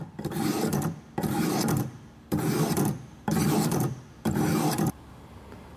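Folding knife blade drawn down through the 325-grit steels of a Warthog V-style knife sharpener: six scraping strokes, about one a second, each starting sharply. The strokes stop about five seconds in.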